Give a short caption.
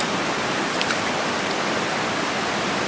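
Steady rush of flowing river water, an even hiss that does not change.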